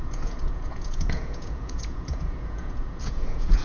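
Typing on a computer keyboard: a run of irregular keystroke clicks as text is entered into a web form.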